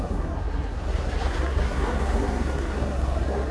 Quillebeuf-sur-Seine, France - High tide
Recording of the high tide in the Seine river, the river is flowing backwards. A big boat is passing by the river.
22 July 2016